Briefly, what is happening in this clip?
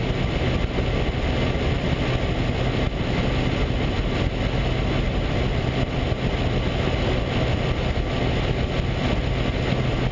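Motorized hang glider (weight-shift microlight trike) in cruise: its engine and propeller drone at a steady, unchanging pitch, mixed with wind rushing over the microphone.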